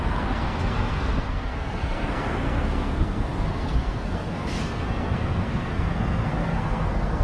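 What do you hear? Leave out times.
Steady outdoor traffic noise.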